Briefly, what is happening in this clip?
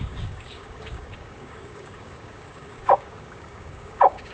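Insects buzzing steadily at a high pitch.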